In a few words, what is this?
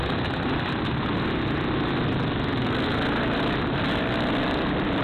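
motorcycle engine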